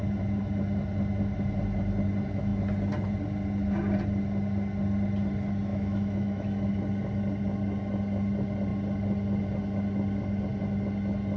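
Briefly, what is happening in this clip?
Electric potter's wheel motor running slowly with a steady hum.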